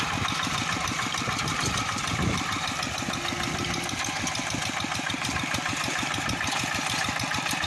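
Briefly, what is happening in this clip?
Two-wheel hand tractor's single-cylinder diesel engine running steadily under load as it works a muddy rice paddy, with a fast, even chugging beat.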